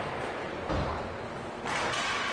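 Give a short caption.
Inline hockey play at the goal mouth: a steady clatter of skates and sticks on a plastic sport-court floor.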